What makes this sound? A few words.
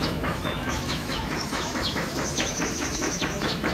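bird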